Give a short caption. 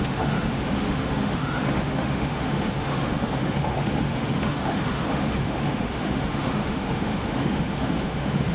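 Steam launch under way, a steady low running noise from its steam engine and the boat moving through the water.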